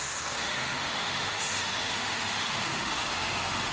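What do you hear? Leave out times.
Heavy truck diesel engines running steadily on a steep hill climb.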